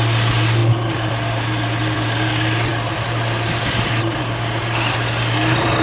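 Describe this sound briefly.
Drill press running and drilling into a metal plate, a steady motor sound with the bit cutting.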